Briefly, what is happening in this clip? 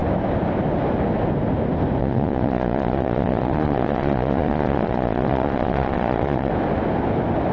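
Steady rush of wind on an outside-mounted action camera's microphone, mixed with the tyre and road noise of a vehicle driving at speed on a paved highway.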